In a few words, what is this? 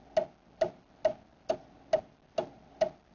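ticking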